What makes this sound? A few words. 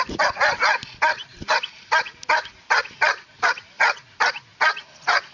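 dog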